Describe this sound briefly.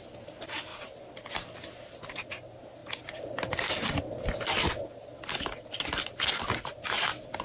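Hands handling plastic slime add-ins: plastic ball capsules clicking open, foil tinsel glitter crinkling, and clear plastic slime containers being handled, giving a string of sharp clicks and crackles.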